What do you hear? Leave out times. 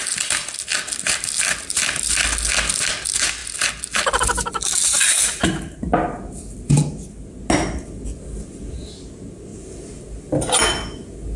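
Pepper mill being twisted to grind black pepper.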